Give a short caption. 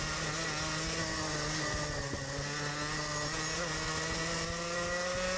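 Rotax Max 125cc single-cylinder two-stroke kart engine at racing speed, revving up along the straights and dropping in pitch when braking into corners.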